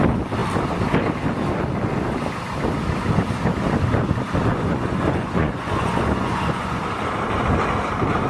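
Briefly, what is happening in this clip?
Small narrow-gauge diesel locomotive running as it hauls a wagon, heard through heavy wind buffeting on the microphone.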